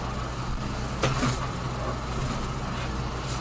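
A steady low rumble with a brief, faint sound about a second in.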